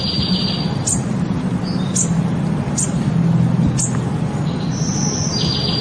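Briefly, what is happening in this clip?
Birds singing.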